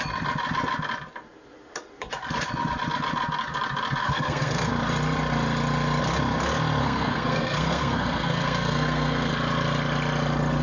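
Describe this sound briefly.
Predator 79cc single-cylinder four-stroke engine, brand new on its first run.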